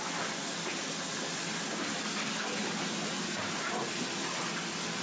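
Steady background hiss of room tone with a few faint light taps.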